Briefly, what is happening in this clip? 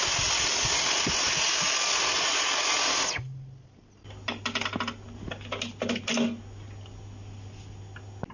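Dyson cordless stick vacuum running with a crevice tool: a steady, high-pitched motor whir.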